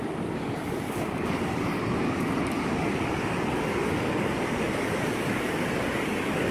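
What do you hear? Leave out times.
Ocean surf breaking and washing up a sandy beach, a steady rushing, with wind on the microphone adding a low rumble.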